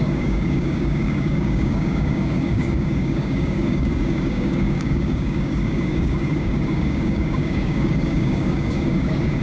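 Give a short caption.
Boeing 737-800's CFM56-7B turbofan at taxi power, heard inside the cabin beside the engine: a steady low rumble with a constant high whine on top.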